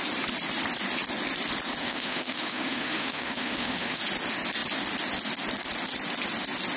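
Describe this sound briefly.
Steady rain falling on wet asphalt and grass: an even hiss full of close, tiny drop hits, with no letup.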